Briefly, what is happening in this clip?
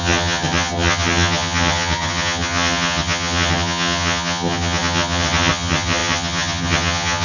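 Ground fountain firework spraying sparks: a steady hiss packed with rapid, continuous crackling and popping from its bursting stars.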